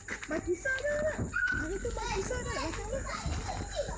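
Children's voices chattering in short, broken bursts, softer than the nearby adult voice.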